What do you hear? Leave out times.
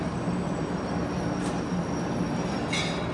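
Steady low hum of a 500 Series shinkansen standing at the platform, its onboard equipment running.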